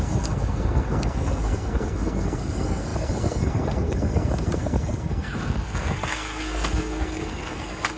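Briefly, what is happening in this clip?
Wind buffeting the microphone over the rush of sea water along a sailboat's hull.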